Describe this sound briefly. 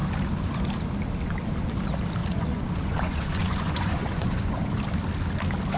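Steady low rush of churning river water pouring below a dam.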